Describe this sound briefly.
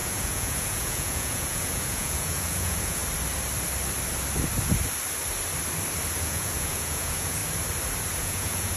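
Steady rushing roar of water sheeting down the tall walls of the Gerald D. Hines Waterwall fountain.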